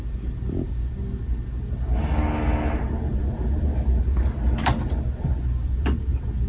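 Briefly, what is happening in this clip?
A few sharp, light clicks and taps, spaced irregularly, as a tennis racket is handled in a racket diagnostic machine while its swing weight is measured.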